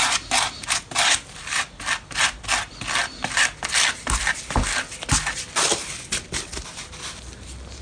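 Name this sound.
spatula scraping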